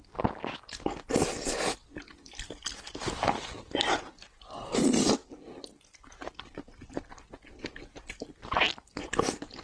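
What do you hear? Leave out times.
Close-miked eating of noodles: repeated slurping as strands are sucked in, between stretches of wet chewing and lip smacks.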